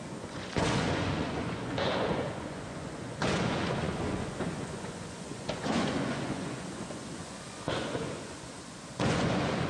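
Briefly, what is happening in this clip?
Fireworks display.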